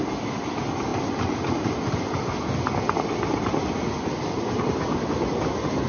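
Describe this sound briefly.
A 1/8-scale coal-fired live steam train running on its track.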